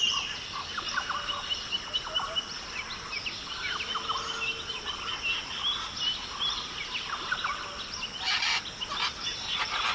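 Many birds calling and chirping over a steady high-pitched hum, with a brief louder noisy burst about eight and a half seconds in.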